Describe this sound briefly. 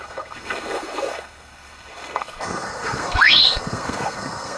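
Rushing water noise.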